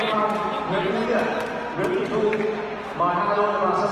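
Men's voices talking in a large sports hall, with a few faint clicks.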